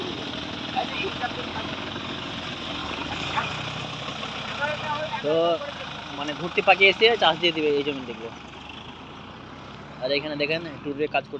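Tractor diesel engine running steadily close by, then growing fainter from about seven and a half seconds in as the tractor drives off down the road.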